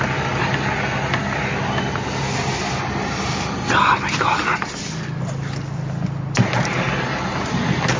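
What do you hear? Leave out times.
A drain jetter's engine runs steadily while high-pressure water hisses from the jetting hose working down a blocked interceptor drain, with a few sharp knocks from the hose.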